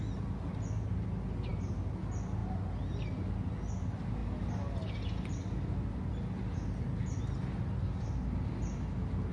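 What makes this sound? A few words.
bird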